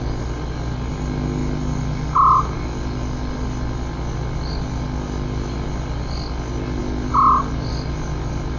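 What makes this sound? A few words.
hyena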